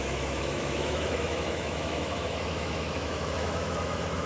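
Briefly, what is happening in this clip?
Rice combine harvester engine running steadily, with a low, even pitch.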